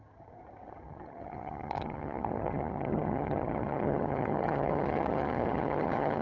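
Wind rushing over the camera microphone and mountain-bike tyres rolling on a wet dirt trail, growing steadily louder as the bike picks up speed.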